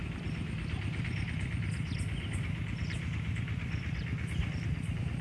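Field ambience: a steady chirring of insects with scattered short bird chirps, over a steady low rumble.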